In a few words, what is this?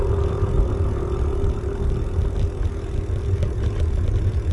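motor vehicle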